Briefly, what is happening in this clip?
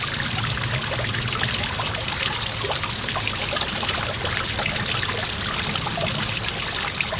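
Small waterfall splashing steadily into a shallow pool, a constant trickling, hissing patter of falling water.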